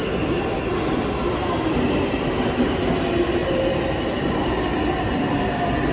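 Steady noise of a train in a railway station, a continuous rumble with a few faint tones and no distinct single events.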